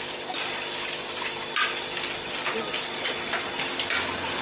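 Metal spoon clinking and scraping against a stainless steel bowl while mixing catfish pieces in a wet seasoning paste, with several sharp clinks, the loudest about two seconds in and near the end.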